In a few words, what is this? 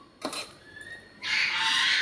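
chicken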